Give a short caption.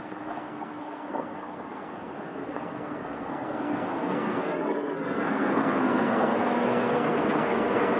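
Scania N280UB city bus with a compressed-natural-gas engine pulling in, louder as it nears, with a brief high squeal as it comes to a halt.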